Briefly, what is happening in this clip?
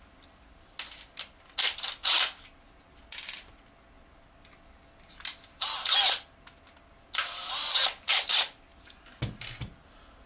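Cordless drill with a small bit, spun up in steps on the trigger to a steady high whine while it bores a bolt clearance hole through a resin-printed part.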